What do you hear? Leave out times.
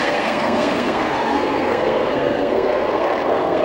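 McDonnell Douglas F-4 Phantom's two J79 turbojets as the jet flies a low pass and pulls up into a steep climb.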